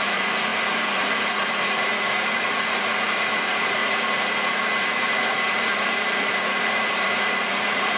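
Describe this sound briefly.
Recorded vacuum cleaner motor hum mixed with added white noise: a steady, unbroken hiss with a few constant humming and whining tones, never changing.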